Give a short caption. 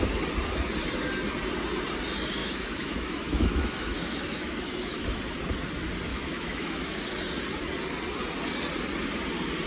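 Street traffic: motor scooters, cars and an auto-rickshaw passing in a steady drone of engines and tyres.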